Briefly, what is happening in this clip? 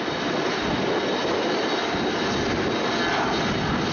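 Loud jet aircraft engine noise.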